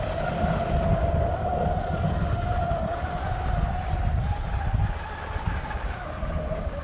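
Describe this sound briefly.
Pro Boat Blackjack 42 RC catamaran running on 8S.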